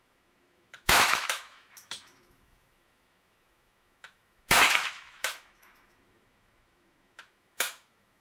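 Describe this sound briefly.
Henry AR-7 Survival Rifle, a take-down .22 LR, firing single shots at a slow, even pace.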